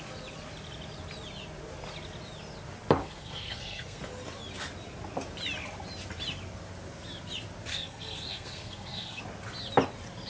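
Birds chirping over and over in short, high, falling calls, with two sharp knocks, one about two and a half seconds in and one near the end.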